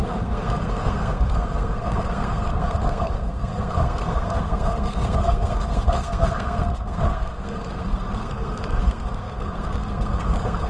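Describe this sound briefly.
Wind buffeting the microphone with a heavy low rumble, over the steady scraping hiss of a snowboard sliding on packed snow.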